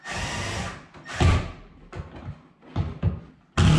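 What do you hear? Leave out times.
Cordless drill-driver running in several short bursts, driving the mounting screws of a power outlet receptacle into its wall box.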